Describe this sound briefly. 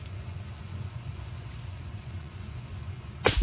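Zoraki 9mm PAK blank-firing revolver firing one homemade primer-only blank, its powder drilled out.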